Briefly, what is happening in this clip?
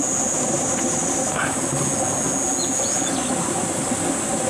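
Shallow forest stream trickling and burbling over small stones, a steady murmur with many small ticks and splashes. A steady high-pitched insect drone runs over it.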